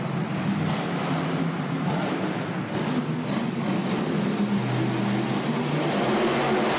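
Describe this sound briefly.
Storm Damage monster truck's supercharged V8 revving up and down again and again as it drives its freestyle run, loud throughout.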